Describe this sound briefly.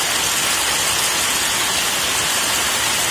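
Steady rain falling: an even hiss with small scattered drop ticks through it.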